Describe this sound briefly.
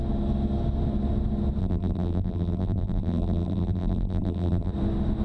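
Motorcycle engine running steadily at a road cruise.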